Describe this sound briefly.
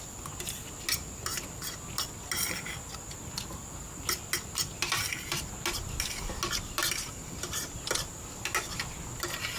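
Spoons and forks clinking and scraping on ceramic plates while eating, in many irregular sharp clicks, over a faint steady high whine.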